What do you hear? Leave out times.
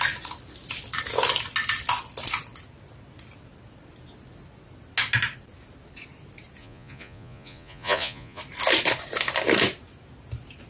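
Small plastic beads rattling in a clear plastic case and being tipped out and dropped onto slime in a glass dish, with scattered clicks of the plastic. It comes in bursts.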